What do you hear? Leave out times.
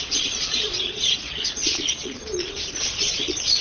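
Ornamental pigeons cooing repeatedly.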